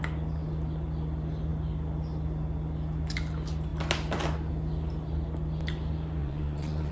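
Chewing a mouthful of dried dulse seaweed, with a few sharp mouth clicks, and a plastic bag rustling briefly about three and a half to four and a half seconds in, over a steady low hum.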